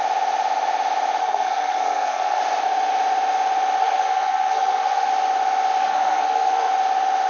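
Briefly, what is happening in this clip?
Steady high-pitched machine whine from a motor-driven tool running continuously.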